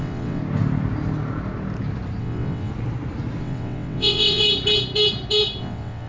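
A vehicle horn tooting about five times in quick succession, starting about two-thirds of the way in, over a steady low background rumble.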